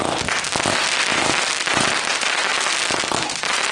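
Consumer fireworks firing a volley of rising comets with sparkling tails: a dense, continuous hiss and crackle made up of many small rapid pops.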